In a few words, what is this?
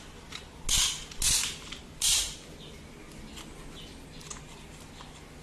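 toy gun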